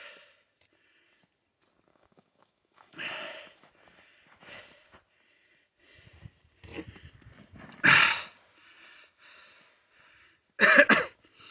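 A person coughing and sniffing in a few short, separate bursts, the loudest about two-thirds in and a quick pair near the end.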